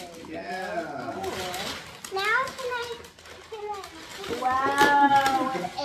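Excited, high-pitched voices of young children, with no clear words, ending in one long rising-and-falling cry about five seconds in.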